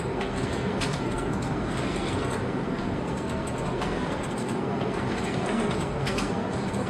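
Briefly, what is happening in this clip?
Scattered, irregular clicking from a computer mouse and keyboard being worked, over a steady low hiss.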